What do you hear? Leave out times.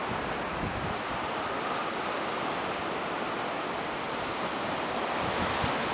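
Sea surf washing onto a sandy beach below cliffs, a steady rush.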